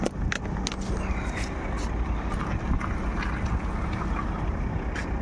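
Water from a hose spraying and splashing onto a car windshield, with steady wind rumble on the microphone and a few light clicks.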